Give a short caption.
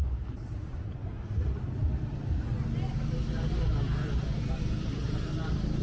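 City street traffic with a car driving close past.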